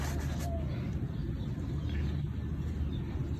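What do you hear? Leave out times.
Cloth rag soaked in wood stain being rubbed over wooden chair slats, a steady scrubbing friction.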